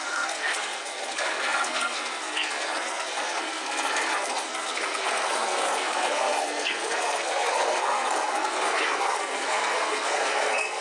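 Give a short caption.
Pond water splashing and gushing as koi feed at the surface, with scattered sharp clicks and pops.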